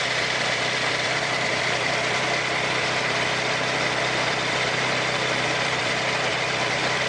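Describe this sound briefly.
Turbo swing-blade sawmill running, its engine driving the circular saw blade at a steady, unchanging pitch.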